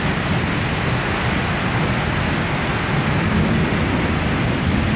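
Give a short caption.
Rain falling steadily in a night thunderstorm, with low rumbles of thunder swelling and fading several times.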